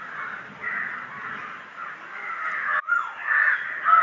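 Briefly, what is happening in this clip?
A dense chorus of birds calling over one another, dominated by harsh crow-like caws, with scattered higher chirps and a thin steady high tone behind.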